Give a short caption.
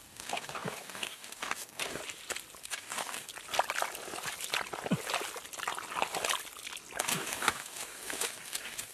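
Hands digging and groping through soft wet mud and shallow muddy water, giving irregular squelches and sloshes with no steady rhythm.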